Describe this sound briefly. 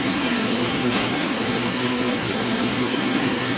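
Steady mechanical hum with a couple of low droning tones, like an air-conditioning unit or fan.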